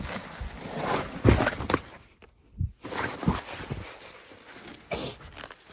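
Clothes and motocross riding gear being handled and rustled, with several short dull thumps.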